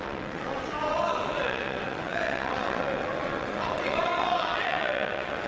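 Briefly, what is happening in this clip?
Overlapping voices of spectators and coaches talking and calling out, echoing in a large sports hall.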